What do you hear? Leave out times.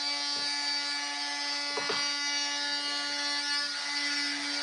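Handheld power tool running continuously on the hardwood floorboards, a steady buzzing hum whose pitch shifts as it works. There are a few sharp knocks.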